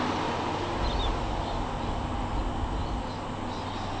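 Steady outdoor background noise with a low rumble and a few faint, short high bird chirps.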